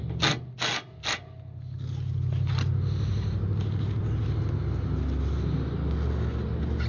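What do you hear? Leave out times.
Cordless drill drilling mounting holes for a plow's rubber snow deflector, run in several short trigger bursts.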